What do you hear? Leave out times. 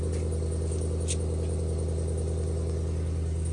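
GMC Sierra Denali's 6.2-litre V8 idling steadily just after a cold start, heard at the rear through a Magnaflow 2-in 2-out exhaust with quad tips.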